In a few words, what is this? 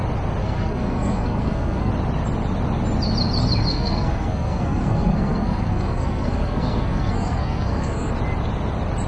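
songbird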